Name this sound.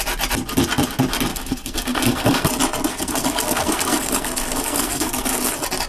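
sandpaper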